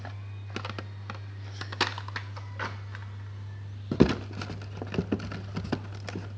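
Hot Wheels blister-pack cards being handled and pulled from a cardboard shipping case: scattered light clicks, crinkles and taps, with one louder knock about four seconds in. A steady low hum runs underneath.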